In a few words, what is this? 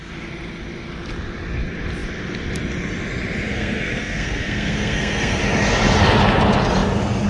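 vehicle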